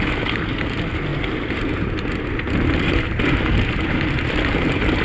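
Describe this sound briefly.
Mountain bike tyres rolling over a wet, muddy gravel track with slush, a steady gritty rush with fine crackling from the stones.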